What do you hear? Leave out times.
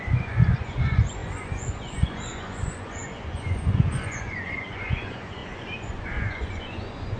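Several birds singing and calling, a steady chorus of short chirps and warbles.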